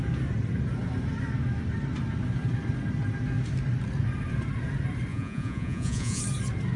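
Steady low rumble of road traffic, with a short burst of hiss about five and a half seconds in.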